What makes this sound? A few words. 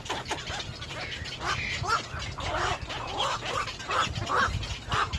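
bird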